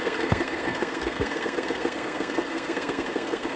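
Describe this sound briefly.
Dirt bike engine running at low, steady revs as the bike picks its way along a rough wooded trail, heard from a camera riding on the bike or rider.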